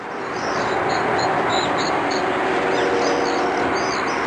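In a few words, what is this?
birds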